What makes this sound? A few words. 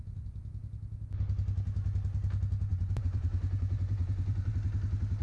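ATV engine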